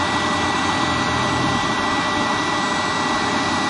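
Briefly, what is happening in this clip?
Looftlighter electric charcoal lighter running: its fan blows a steady rush of superheated air into lump charcoal to light it, with a thin steady whine over the air noise.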